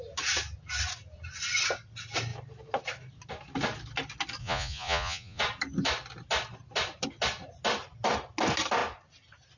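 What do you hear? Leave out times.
Irregular clicks, taps and rustling as hands handle the opened LCD TV's circuit boards and cables on a workbench.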